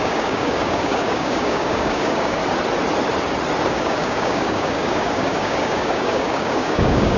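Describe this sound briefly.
Steady rushing of rain-swollen water, an even hiss.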